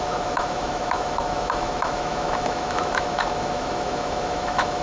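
Scattered light plastic clicks of controller or computer buttons: about six in the first two seconds, then a few fainter ones, over a faint steady whine.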